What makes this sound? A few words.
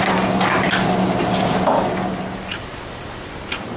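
paper pages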